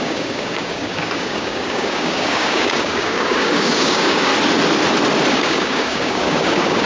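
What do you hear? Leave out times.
Ocean surf washing against a rocky reef shore.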